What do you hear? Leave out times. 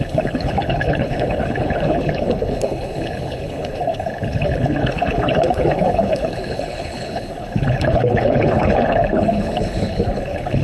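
Underwater bubbling and gurgling from a scuba diver's regulator.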